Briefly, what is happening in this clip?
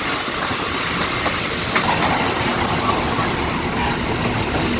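Railway carriages of a commuter train rolling slowly into a station, wheels clicking over rail joints and points with a steady rumble.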